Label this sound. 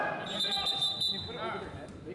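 voices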